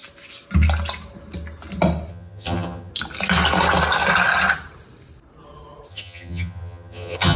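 Soaked chickpeas and their soaking water poured from a glass bowl into an aluminium pressure cooker over potatoes: a splashing pour lasting just over a second, about three seconds in. A couple of knocks from handling come before it, and another short knock near the end as the cooker goes onto the gas stove.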